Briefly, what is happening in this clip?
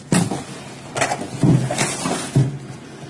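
Hands handling a cardboard shipping box sealed with plastic packing tape: irregular scratching, rustling and tapping as the tape is picked at and cut open.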